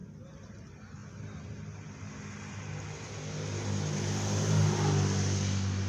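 A motor vehicle driving past on the road: engine hum and tyre noise grow louder, peak about four and a half seconds in, then begin to fade.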